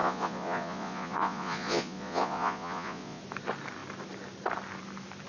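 Footsteps on dry fallen leaves: faint, irregular crackles, with a few sharper crunches scattered through.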